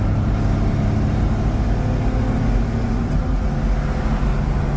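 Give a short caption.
Kia Towner mini truck's 800cc three-cylinder engine running steadily at cruising speed, about 80 km/h, heard from inside the cab along with road noise. It is running on a swapped-in 250cc motorcycle carburetor and holds speed smoothly.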